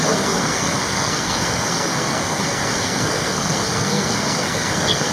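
Steady outdoor background hiss with a few faint, brief high bird chirps, the clearest near the end. A short run of low pulsed calls comes right at the start.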